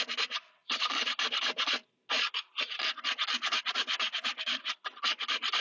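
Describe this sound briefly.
Hand file scraping back and forth over a 3D-printed plastic part in runs of quick strokes with short pauses, taking a printed ridge off the surface.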